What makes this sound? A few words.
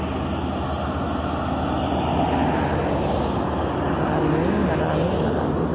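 motorboat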